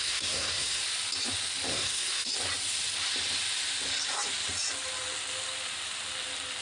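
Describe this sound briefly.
Cabbage and potato curry sizzling in hot oil in a metal kadai while a metal spatula stirs it, with sharp clinks and scrapes of the spatula against the pan.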